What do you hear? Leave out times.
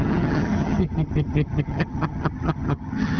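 Honda Hornet inline-four motorcycle engine running under the rider, with wind and road noise.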